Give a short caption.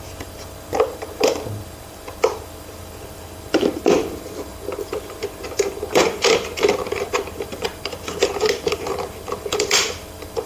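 Hard plastic housing of an OOKAS ceiling exhaust fan being lifted, turned and handled: irregular clicks, taps and rubbing of plastic, with a handful of sharper knocks.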